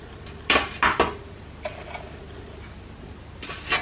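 A metal spoon clinking and tapping against a mixing bowl and springform pan as buttered biscuit crumbs are scooped out: three sharp clicks about a second in, a couple of faint ones, then a few more near the end.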